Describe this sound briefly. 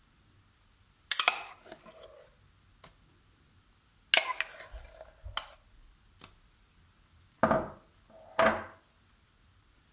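Metal spoon and cake server clinking and scraping against a glass bowl and glass baking dish while whipped cream is scooped out and spread on a cake.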